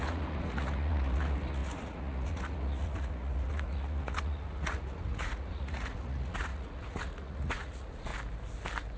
soundwalk Elsenstr. - Lohmühle - old railway track
walking along an (possibly) old railway stretch from Elsenstr. to Lohmühlenufer on a warm summer sunday evening, 10m above the normal city level. (binaural recording, use headphones)
Berlin, Germany, 27 June 2010